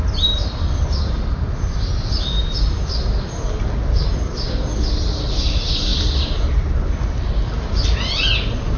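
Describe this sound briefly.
Hungry stray cat meowing several times in short, arched calls over a low steady rumble.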